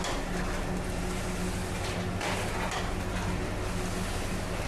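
Automatic paper plate (dona pattal) making machine running: a steady hum from its electric motor, with a pair of sharp knocks about half a second apart every two and a half seconds as the die press strokes.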